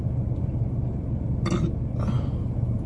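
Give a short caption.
A man drinking from a plastic water bottle.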